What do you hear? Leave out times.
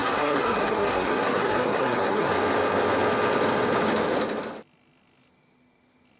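Milling machine spindle running as it cuts and drills a metal nut, a steady machine sound with a few steady tones.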